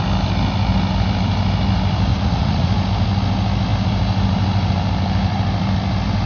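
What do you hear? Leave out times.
A combine harvester's diesel engine running steadily at an even, unchanging pitch, with mechanical clatter over it.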